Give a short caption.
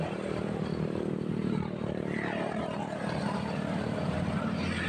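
Motorcycle traffic passing close by on the road, a steady engine drone.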